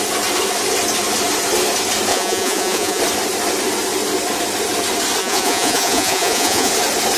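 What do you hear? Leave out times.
Betel nut (supari) cutting machine running: a steady mechanical whir with a constant hiss, even in level throughout.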